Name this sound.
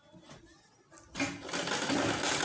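sewing machine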